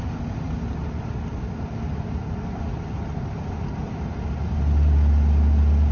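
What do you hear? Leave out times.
Cummins inline-six turbodiesel pickup engine heard from inside the cab while driving: a deep, steady drone under load.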